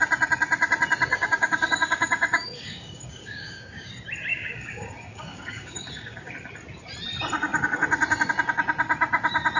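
Birds calling: a fast, evenly pulsed call of about eight notes a second runs for nearly three seconds, then scattered chirps and whistles follow, and the pulsed call starts again about three-quarters of the way through.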